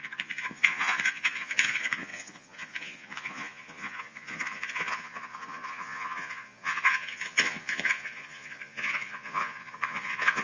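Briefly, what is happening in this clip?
Gravel crunching and rattling under a dog's paws and a rolling toy egg being pushed across a gravel driveway, in irregular spells of dense crackling with quieter gaps between.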